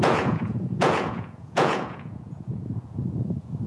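Three gunshots fired at a steady pace, about 0.8 s apart in the first two seconds, each trailing off in a short echo, followed by a low rumble.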